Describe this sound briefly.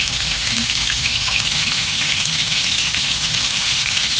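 Oil sizzling and crackling steadily around chicken mince kebab patties shallow-frying in a non-stick pan as they are turned over.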